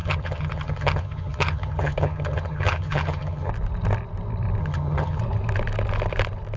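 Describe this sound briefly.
Cyclocross bike ridden hard over rough trail: a steady rush of wind on the microphone, with constant rattling, clicking and crunching of the bike and its tyres over the ground.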